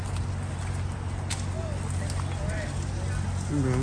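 A steady low rumble runs underneath, with faint distant voices and a few light clicks. A nearby voice starts right at the end.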